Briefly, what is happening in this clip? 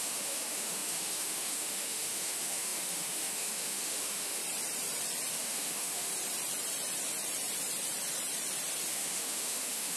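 Fast-flowing floodwater rushing through a street: a loud, steady, unbroken rush of water.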